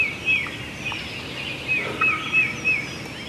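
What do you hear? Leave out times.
Songbird singing in two quick runs of about five repeated whistled notes each, with fainter bird chirps behind.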